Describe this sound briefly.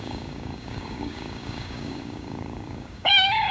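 Three-month-old Ragdoll kitten purring steadily while its belly is stroked.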